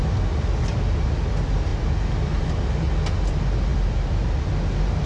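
Steady flight-deck noise of an Airbus airliner on final approach: a loud, even rush of airflow and engine noise, heaviest in the low end, with a couple of faint ticks.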